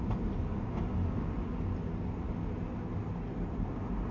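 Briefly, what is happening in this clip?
Engine and road noise heard inside a car, picked up by a dashboard camera.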